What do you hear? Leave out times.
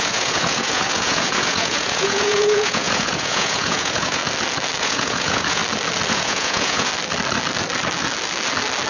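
A fireworks display firing a continuous barrage of ground-launched rising tails, with dense crackling and popping and no break.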